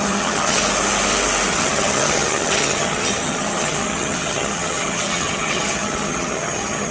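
Sri Lanka Railways Class S12 diesel multiple unit's power car passing close as the train pulls out, its diesel engine running loud and steady with a droning hum over the rumble of the train. The sound eases slightly near the end as the train moves away.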